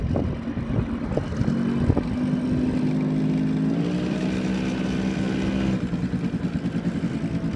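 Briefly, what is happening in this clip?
Yamaha motorbike engine running as it rides along a street, its pitch stepping up a few times under throttle and easing off in between, with wind noise over it.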